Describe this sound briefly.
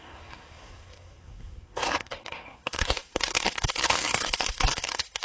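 Crackling-ball fireworks going off.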